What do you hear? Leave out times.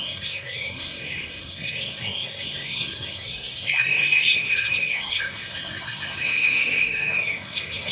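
Many caged songbirds chirping and singing at once, a dense overlapping chorus of chirps and warbles.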